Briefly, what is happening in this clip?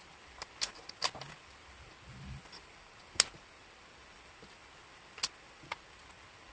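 Wooden jigsaw puzzle pieces clicking and tapping against each other and the tabletop as they are picked up and fitted: light irregular clicks.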